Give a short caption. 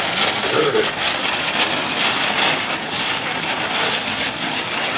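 A ground firework spraying sparks, with a steady hiss.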